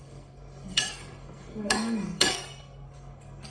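Metal spoon clinking against ceramic dishes as food is served from a bowl: three sharp clinks with a short ring, about a second in, at two seconds and just after.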